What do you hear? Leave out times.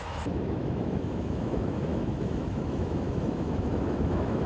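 Heavy vehicle and engine rumble at a road-construction site, with wind on the microphone.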